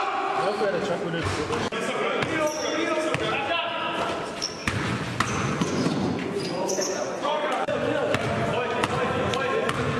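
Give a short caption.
Live basketball game sound in a gym hall: the ball bouncing on the court, sneakers squeaking and players' voices calling out, all echoing in the large room.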